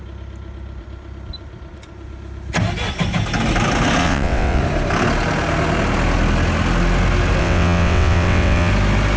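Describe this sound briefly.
Cummins diesel engine of a 60 kW generator in a silent enclosure.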